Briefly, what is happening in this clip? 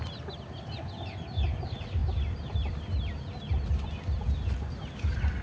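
Domestic fowl calling: a steady stream of short, high, falling peeps with lower clucking calls beneath.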